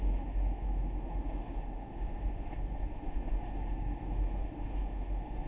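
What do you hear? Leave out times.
A motor vehicle's engine running steadily with a low rumble, with a few brief louder spells.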